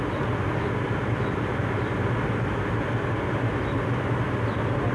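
Steady low hum over an even background noise, with no distinct events.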